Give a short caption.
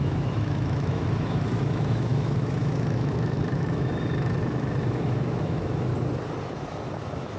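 Dense city street traffic of motorbikes and scooters, with cars and vans among them: engines running in a continuous low rumble, broken several times by short horn toots.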